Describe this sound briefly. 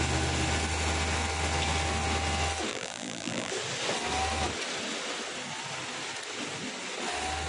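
Industrial overlock (serger) sewing machine stitching the edge of denim. It runs in spurts.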